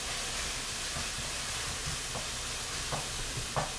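Chopped onions sizzling steadily in hot oil in a stainless steel pan, being sweated until translucent rather than browned. A wooden spoon stirring them gives a few light taps in the second half.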